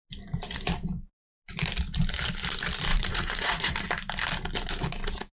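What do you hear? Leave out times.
Trading-card pack wrappers crinkling and tearing as packs are opened and handled, in several crackly stretches broken by brief pauses.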